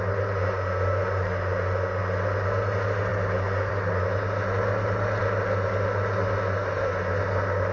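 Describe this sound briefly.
Blade 350 QX quadcopter's electric motors and propellers running in flight, heard from on board: a steady hum and whine.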